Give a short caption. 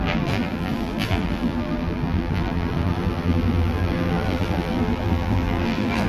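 Diesel engine of construction machinery running steadily at idle, with a shovel now and then scraping and tossing sand and gravel.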